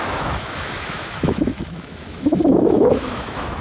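Wind rushing over the microphone during a fast downhill slide on snow, over a steady hiss of sliding on the piste. Two louder rushes come about one and a half seconds in and again from about two and a half to three seconds.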